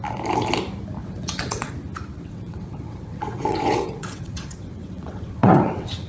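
Two people sipping drinks from plastic cups, with faint slurps and swallows. A single sharp knock comes a little before five and a half seconds in. A faint steady low hum runs underneath.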